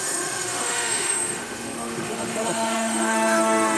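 Radio-controlled model aeroplane engine running in flight, a steady drone. About halfway through a stronger, lower engine note comes in and the sound grows louder.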